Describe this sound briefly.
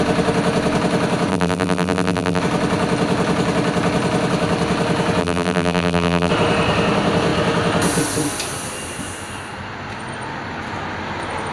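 A large engine running steadily with an even throbbing beat.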